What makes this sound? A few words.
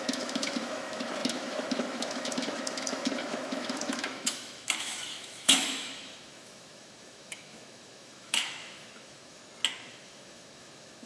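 stand mixer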